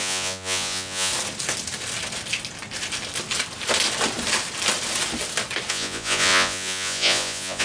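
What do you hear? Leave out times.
Clear plastic bag wrapping crinkling and rustling as it is handled, cut and pulled off a robot, with a few sharper cracks along the way.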